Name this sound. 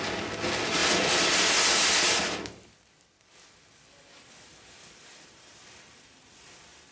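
firecracker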